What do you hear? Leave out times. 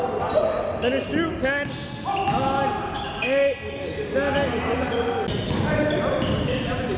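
Basketball game sounds in a gymnasium: a basketball bouncing on the hardwood floor, with players' voices ringing through the large hall.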